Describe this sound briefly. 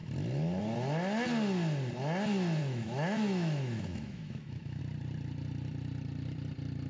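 Yamaha Tracer 9's three-cylinder engine through a Roadsitalia Power Carbon aftermarket exhaust on a cold start: about five quick throttle blips, each revving up and falling back.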